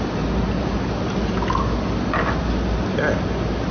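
Club soda being poured from a plastic bottle into a glass tumbler, a quiet running, fizzing pour.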